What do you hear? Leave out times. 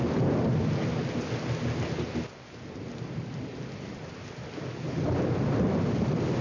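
Thunderstorm: a loud roll of thunder dying away.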